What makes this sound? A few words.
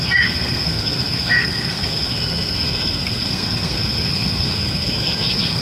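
bird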